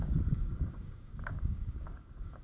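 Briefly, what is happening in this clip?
Uneven low rumbling of wind and movement on a helmet-mounted camera's microphone.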